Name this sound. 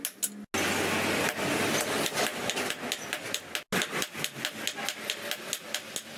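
hammer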